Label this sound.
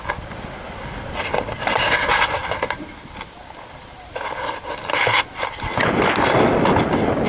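wind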